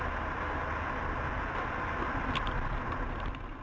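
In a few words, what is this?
car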